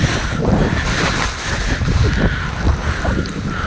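Wind buffeting a skier's camera microphone while skiing downhill, a gusty low rumble, with the hiss of skis sliding over fresh snow.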